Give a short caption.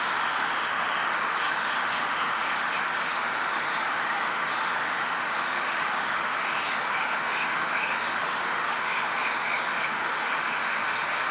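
Outdoor ambience: small birds chirping repeatedly against a steady background hiss.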